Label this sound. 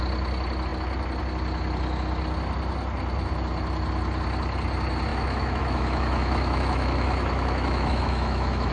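truck engine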